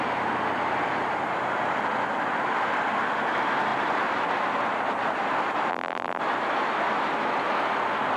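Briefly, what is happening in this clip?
A heavy engine running steadily.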